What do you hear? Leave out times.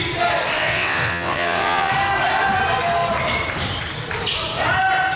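Basketball being dribbled on a hardwood gym floor, with repeated short bounces, under players and spectators calling out, echoing in a large gymnasium.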